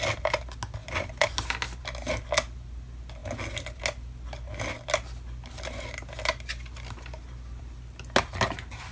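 Adhesive tape runner drawn along cardstock in a series of short strokes, laying strips of double-sided adhesive, with small clicks and paper handling between them.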